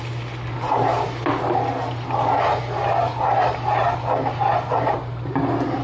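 Milk poured into a hot pan of fried walnut paste on high flame, bubbling and sizzling unevenly, with a sharp clink of the spoon about a second in.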